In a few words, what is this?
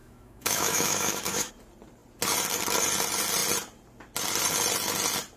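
arc welder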